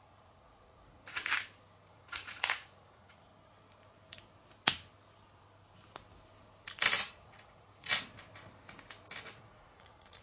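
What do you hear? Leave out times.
Plastic K'nex pieces clicking and snapping together as connectors are fitted onto a rod.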